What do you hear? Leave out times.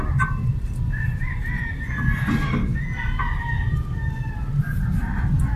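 A rooster crowing: two long calls in the first two-thirds, with fainter calls later, over a steady low rumble.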